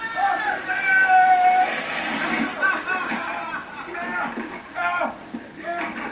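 People shouting and yelling, with one long held yell about a second in.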